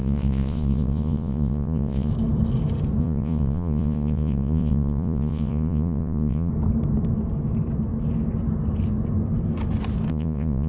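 Steady low road and engine rumble inside a moving car's cabin, with faint scattered clicks and rustles as a paper fries carton and a dip pot are handled.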